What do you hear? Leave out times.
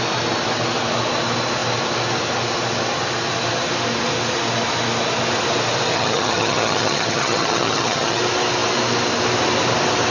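Parrot AR.Drone quadcopter with its indoor propeller hull, hovering and flying slowly: four electric rotors buzzing steadily, a high whine over a low hum.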